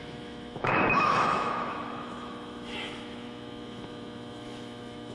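Steady electrical mains hum in the recording. About half a second in, a sharp click is followed by a brief rush of noise that fades within a second.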